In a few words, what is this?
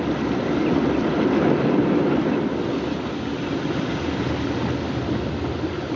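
water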